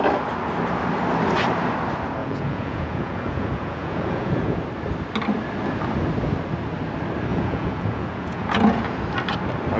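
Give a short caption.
Compressed air from a scuba tank hissing steadily through a coiled air hose into a large inflatable boat fender.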